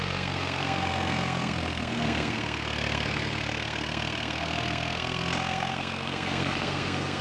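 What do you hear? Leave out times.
Tractor engine running steadily under load to drive a wheat thresher, with the thresher's high whine slowly rising and falling in pitch over the engine's hum.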